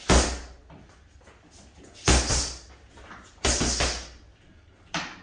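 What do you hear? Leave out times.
Boxing gloves striking a soft foam-filled Adidas Body Snatcher wrecking ball bag, about eleven punches in singles and quick one-two pairs.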